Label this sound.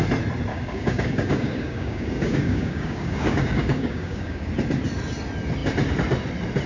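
freight train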